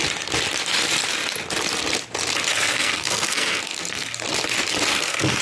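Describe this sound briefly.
Clear plastic LEGO parts bag crinkling as it is handled, opened and shaken.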